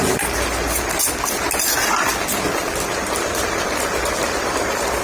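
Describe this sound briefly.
Large aluminium pot of sliced bamboo shoots boiling hard, a steady bubbling hiss.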